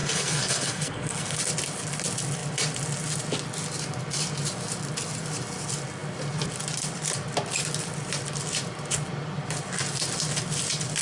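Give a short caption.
Plastic cling film being handled.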